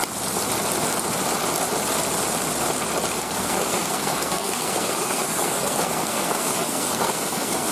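Heavy hail and rain pelting down steadily in a mountain storm, a dense even hiss of pellets striking the truck and the gravel road.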